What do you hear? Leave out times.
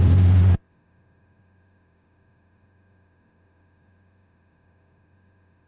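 Aircraft intercom audio feed.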